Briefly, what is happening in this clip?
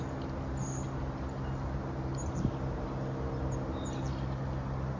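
Cessna 177 Cardinal light aircraft passing high overhead: the steady droning hum of its four-cylinder piston engine and propeller. Small birds chirp now and then.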